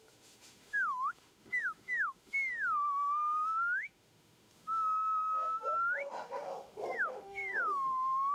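A person whistling a string of swooping notes: a few short falling whistles, then long notes that dip down and rise again, and one held note that swings up at its end.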